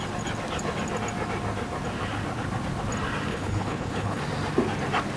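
A dog panting close by, with two short soft knocks near the end.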